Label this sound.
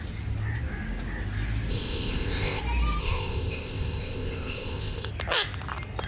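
parakeet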